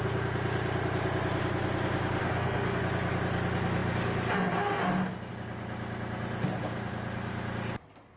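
Small tractor engine idling steadily while its pallet forks lower a load to the floor. The deep part of the engine note drops away about four and a half seconds in, with a brief clunk then, and the sound stops abruptly near the end.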